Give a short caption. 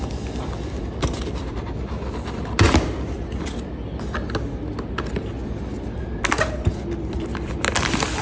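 Hands handling a cardboard blind box and a printed foil packaging bag: bouts of crinkling and rustling as the bag is squeezed and turned over.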